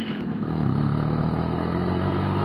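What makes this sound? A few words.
vehicle engine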